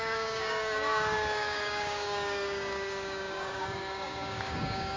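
Electric motor and propeller of a radio-controlled Cessna model in flight, a steady whine whose pitch drifts slowly down as the plane passes.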